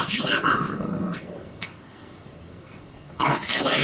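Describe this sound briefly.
A small puppy growling and yapping in play as it nips at a person's bare feet.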